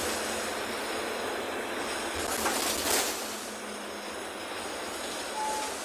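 Interior noise of a city bus on the move: a steady bed of engine and road noise, with a brief louder rush of noise about two and a half seconds in and a short beep near the end.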